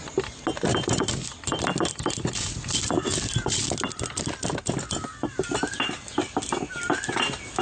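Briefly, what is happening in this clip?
Black peppercorns cracking and crunching as they are crushed on a stone grinding slab.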